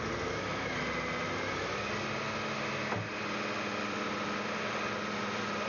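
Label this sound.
track loader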